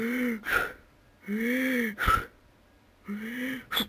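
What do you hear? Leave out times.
A voice acting out mouth-to-mouth rescue breaths.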